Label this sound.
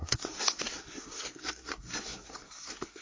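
tapping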